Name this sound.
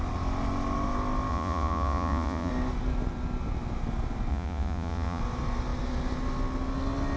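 motorcycle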